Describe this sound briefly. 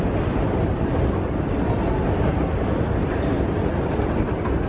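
Steady low rumbling noise on a long Underground station escalator, from the moving escalator and the station around it.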